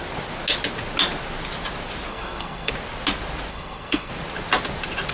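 Sparse small metal clicks and taps, about seven spread irregularly over a few seconds, as a screwdriver and a small screw knock against the light fixture bracket inside a Singer Model 337 sewing machine's head while the screw is being lined up.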